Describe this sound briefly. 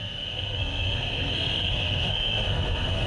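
Sea-Doo GTI jet ski running at speed.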